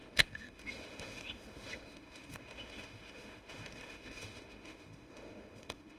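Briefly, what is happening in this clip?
Hand pruning shears snipping grapevine canes.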